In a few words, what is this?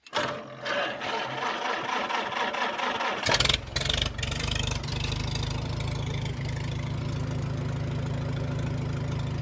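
tractor engine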